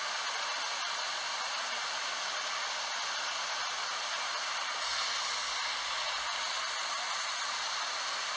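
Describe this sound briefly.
Steady rushing hiss of water falling at a waterfall, mostly high-pitched with little low rumble, unchanging in level.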